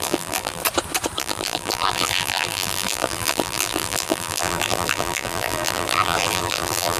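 Wet chewing and lip-smacking as roast chicken is eaten: sharp, irregular clicks several times a second. Near the end, a drawn-out vocal sound that rises and then falls in pitch.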